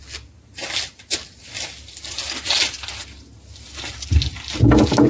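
Hands fitting a replacement chrome bathtub drain fitting into the hole in the tub: scattered light scrapes and rustles, then a cluster of louder knocks and thuds near the end.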